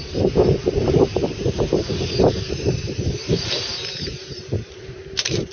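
Tarot FY450 quadcopter's electric motors and propellers whining as it comes down, then crashing onto the ice with a short clatter about five and a half seconds in. Wind buffets the microphone throughout.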